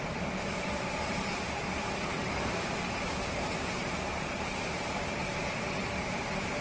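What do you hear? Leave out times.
Maxi-roll tissue converting machinery running steadily.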